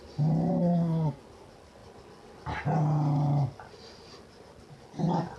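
Keeshond dog play-growling while having her rump scratched: two drawn-out growls of about a second each, then two shorter ones in quick succession near the end.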